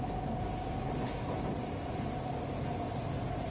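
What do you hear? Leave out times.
Inside a Kawasaki-Sifang C151B metro car running at steady speed: an even rumble of wheels on rail with a steady whining tone over it and a few faint clicks.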